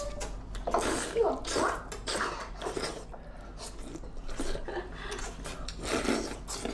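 People slurping wide noodles from soup, a run of short wet sucking bursts, with light clicks of chopsticks against the bowls.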